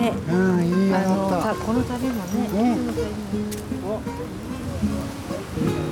Lisbon, Largo Portas do Sol, an observation deck - man playing guitar
a man playing guitar on an observation deck among tourists. another man blatantly trying to sell cheep bracelets and lavalieres. gusts of wind.
Lisbon, Portugal, September 2013